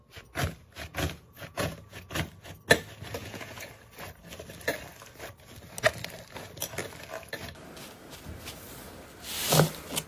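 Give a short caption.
Close-up crackling and tearing of slime being pulled apart and squeezed by hands, over several short clips.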